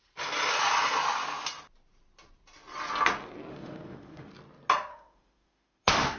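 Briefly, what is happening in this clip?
Hammer and wooden mallet blows tapping particleboard pieces down onto and into a metal frame, in runs of quick strikes with short pauses.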